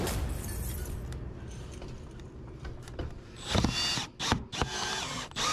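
Cordless drill driving a long coarse screw for a cable strap through vinyl siding into old asbestos shingle. The screw struggles to start, and the motor whines in several short trigger pulses over the last two seconds, after a few seconds of steadier, lower noise.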